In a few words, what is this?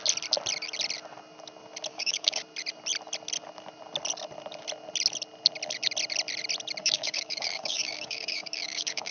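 drawing stylus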